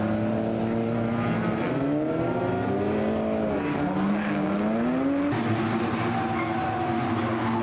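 Several race car engines revving through a corner, their pitch dipping and rising as the cars brake and accelerate away. The sound changes abruptly about five seconds in.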